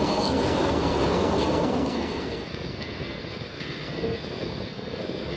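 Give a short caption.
Narrow-gauge heritage train carriages running over rails, a loud steady rumble with rhythmic clickety-clack from the wheels.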